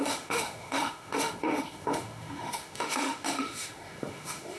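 A spoon clinking and scraping against a plate and the rim of a kadhai as powdered spices are knocked into the pan. The sharp clinks come irregularly, about two or three a second, the loudest a little past three seconds in, and thin out near the end.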